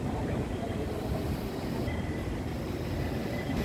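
Steady low rumble of a light-rail train running through an elevated station, with a faint thin high whine now and then.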